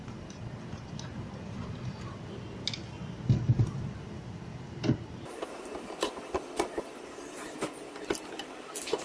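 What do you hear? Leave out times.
Irregular light clicks, taps and knocks of a woofer and its frame being handled and pulled out of a Bose 301 V speaker cabinet's baffle.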